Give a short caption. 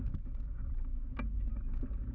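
Motor boat's engine running with a steady low rumble, wind buffeting the microphone, and scattered short knocks throughout.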